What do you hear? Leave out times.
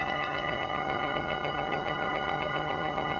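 Three mechanical level-crossing warning bells ringing together in rapid, steady strokes, their overlapping metallic tones held throughout: the crossing's warning signal for an approaching train while the half-barriers come down.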